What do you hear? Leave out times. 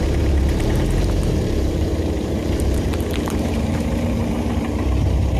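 Car engine idling steadily with a low rumble while the tyre slowly rolls onto and squashes a plastic drink bottle, with a few faint crackles as the plastic gives way.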